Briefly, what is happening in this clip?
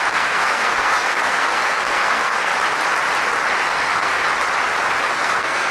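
A large audience applauding.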